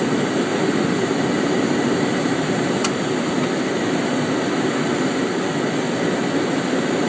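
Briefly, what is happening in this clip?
Cessna Citation Ultra's twin Pratt & Whitney JT15D turbofans and airflow heard from the cockpit during the landing rollout, a steady loud rush with a faint high whine.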